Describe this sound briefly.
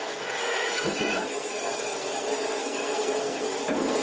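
Bandsaw ripping a pear log with a used, rusty blade.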